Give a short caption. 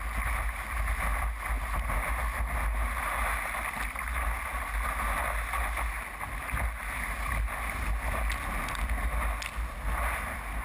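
Breaking surf and whitewater rushing and splashing over a kayak's bow, with wind and water buffeting a deck-mounted camera's microphone in a steady low rumble.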